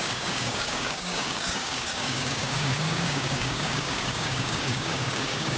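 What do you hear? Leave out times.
Makita 18V×2 brushless battery powerhead with a string trimmer head running steadily, its line slashing through tall, overgrown grass: a constant motor hum under a dense hiss of cut grass.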